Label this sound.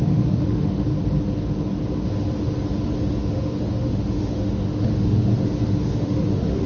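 background noise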